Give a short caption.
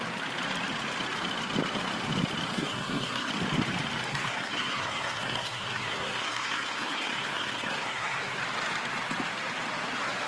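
3½-inch gauge live-steam model of an LMS Stanier 8F 2-8-0 locomotive running under steam at close range.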